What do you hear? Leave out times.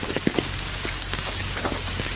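Light rain on a window pane.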